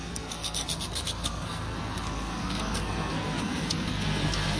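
A motor vehicle engine running with a steady low rumble that swells a little towards the end, with scattered light clicks over it.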